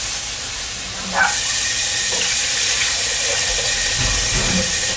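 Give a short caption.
Kitchen tap running into a sink while raw chicken is rinsed.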